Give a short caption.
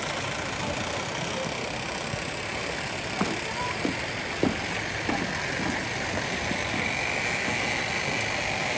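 A steady rushing hiss.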